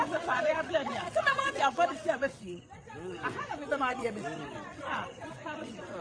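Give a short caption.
People talking, voices overlapping in chatter.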